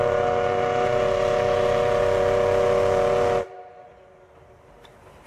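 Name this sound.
steam train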